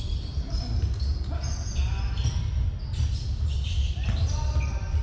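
Live basketball play in a sports hall: the ball bouncing on the court amid many short, high-pitched sneaker squeaks, with players' voices calling out.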